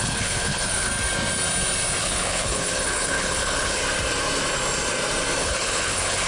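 Radio-controlled scale model SA 315 Lama helicopter flying past: a steady rotor and engine sound with a thin, high, steady whine.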